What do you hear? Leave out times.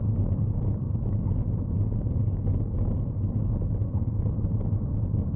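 Steady wind buffeting the microphone.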